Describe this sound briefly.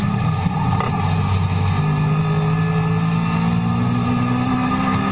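A Mini Miglia race car's A-series four-cylinder engine, heard from inside the cockpit, running hard at racing speed. The revs climb and drop several times as the car is shifted through the gears, over a constant road and wind noise.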